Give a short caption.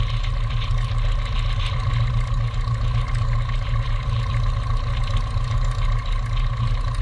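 Light aircraft's piston engine and propeller idling steadily, with no change in pitch or level.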